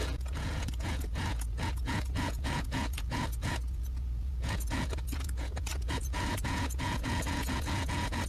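Juki TL-2200 QVP Mini straight-stitch sewing machine stitching along the edge of a vinyl and quilting-cotton bag handle, a run of quick needle strokes over a steady motor hum, pausing briefly a little past three and a half seconds in.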